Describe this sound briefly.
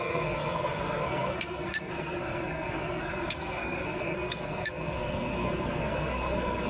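Noodles stir-frying in a large steel wok over a gas burner: a steady rushing and sizzling.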